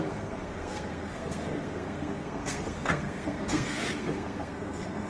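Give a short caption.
Automatic dry offset pail-printing machine running with a steady mechanical drone, broken by a string of sharp clicks and short hisses at uneven intervals.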